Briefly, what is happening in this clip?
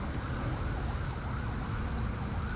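Loud, steady low rush of wind over the microphone of a moving scooter, mixed with road and traffic noise.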